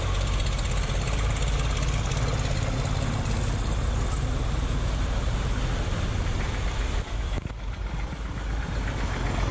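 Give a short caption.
Vintage tractor engines running as the tractors drive one after another through a shallow ford, with water splashing up from their wheels. A steady low engine drone runs under the splashing.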